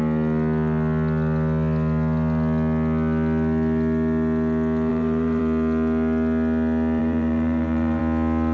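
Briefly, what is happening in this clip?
Vintage Chrysler air raid siren, repowered with a replacement motor, sounding a steady, many-toned wail.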